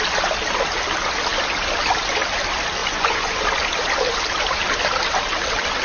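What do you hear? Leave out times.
A stream flowing steadily, a continuous rush of water.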